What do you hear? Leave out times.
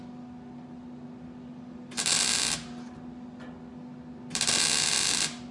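MIG welder laying plug welds in a new steel trunk pan: three bursts of arc crackle.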